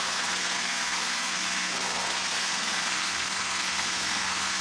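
P-51 Mustang's V12 engine running in flight with airflow over the canopy, heard inside the cockpit as a loud, unchanging drone with a strong hiss and a steady low hum.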